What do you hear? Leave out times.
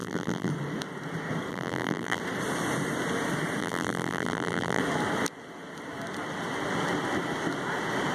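Heavy monsoon rain pouring, heard from the open doorway of a suburban electric train as it rolls slowly through a station, with the train's running noise underneath.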